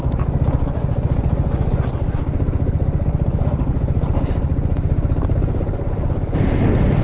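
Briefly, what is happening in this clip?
Royal Enfield Classic 350's single-cylinder engine running as the motorcycle rides a rough gravel track.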